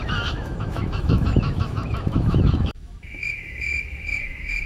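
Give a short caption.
Geese honking by the water.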